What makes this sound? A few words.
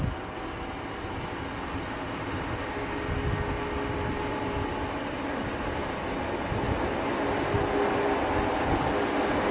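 train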